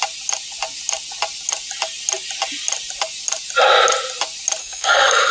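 A clock ticking faintly and evenly, about three ticks a second, with two breaths about three and a half and four and a half seconds in.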